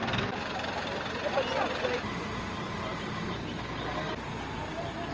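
Diesel engine of a mobile hydraulic crane running steadily, its low hum growing fuller about halfway through, with workers' voices in the background and a few knocks near the start.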